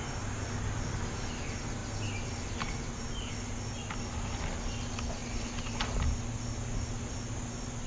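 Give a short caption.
Insects trilling steadily in a high, even buzz.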